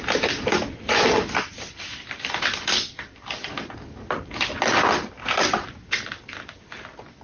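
A foil-lined plastic coffee bag crinkling and rustling in faint, irregular bursts as it is torn open and handled.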